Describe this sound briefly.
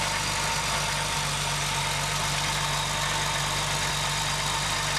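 2005 Jeep Wrangler Rubicon's 4.0-litre inline-six idling cold with the accessory belt off, with a tick that comes only on cold starts and goes away as the engine warms up.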